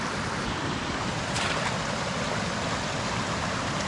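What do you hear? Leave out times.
Flowing stream water rushing steadily.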